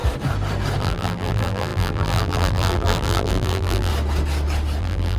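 A panel beater's body file rasping across the steel door skin of a 1972 Holden Torana in quick, even back-and-forth strokes, several a second. This is file finishing: cutting down the high spots so that the low spots show up under the soot guide coat.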